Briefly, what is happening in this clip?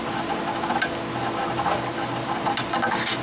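A hand carving chisel slicing and scraping into basswood: a string of short, irregular scratches and clicks as the blade pares off small chips.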